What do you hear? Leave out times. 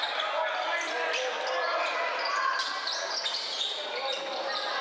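Indoor basketball game: a basketball bouncing on a wooden court among indistinct shouting from players and spectators, echoing in a large hall.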